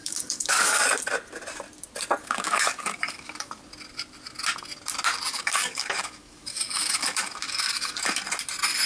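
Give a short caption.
Plastic bottle being sliced into a thin strip by a Swiss Army knife blade set through a bottle cap, a scratchy, crackling rasp as the plastic is pulled past the blade.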